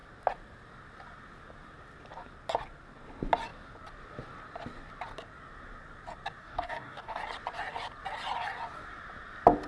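A metal spoon stirring and scraping thick oatmeal in a steel camp cup, with scattered light clinks and taps against the cup, and a sharper tap about nine seconds in.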